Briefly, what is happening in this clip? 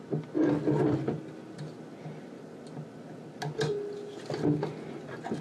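Small wire cutters snipping the excess ukulele string ends at the headstock.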